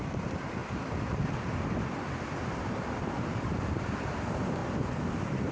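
Wind buffeting the microphone over a steady rush of road traffic noise.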